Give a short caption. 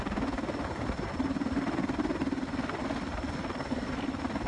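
Sikorsky S-64 Skycrane twin-turbine heavy-lift helicopter hovering with an underslung load, its rotors and engines running loud and steady, with a thin high whine held over the rotor noise.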